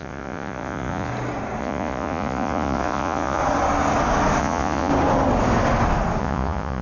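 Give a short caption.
A car approaching and passing on the road.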